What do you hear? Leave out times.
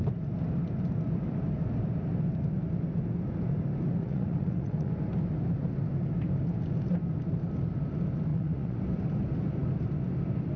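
Cabin noise inside a Boeing 777-200ER with Rolls-Royce Trent 895 engines: a steady, loud rush of engine and airflow noise, heaviest in the deep low end, with faint steady tones above it.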